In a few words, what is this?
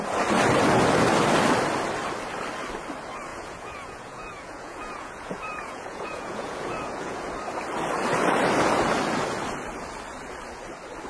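waves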